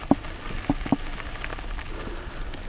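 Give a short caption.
Mountain bike rolling over a rough track: steady hiss of tyres and wind, with frequent sharp knocks and rattles at irregular moments.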